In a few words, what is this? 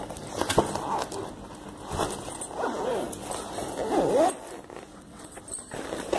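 backpack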